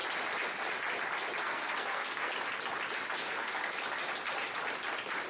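Audience applauding steadily, dense clapping from many hands at the close of a speech, easing slightly near the end.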